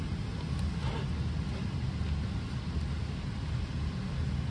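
Steady low hum and air hiss of a Boeing 777-300ER's cabin ventilation while the airliner sits before engine start, with a faint click about a second in.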